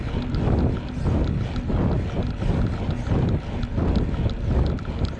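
Wind buffeting the microphone over a rushing, water-like noise, surging and easing in uneven pulses, with a few faint ticks.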